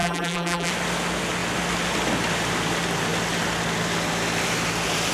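Steady rushing of water and rain around a car driving through a flooded street, with the car's engine giving a low, even hum underneath.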